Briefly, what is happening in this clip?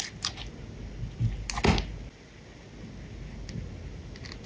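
Clear glitter slime being stretched and squeezed by hand, making scattered sticky clicks and pops.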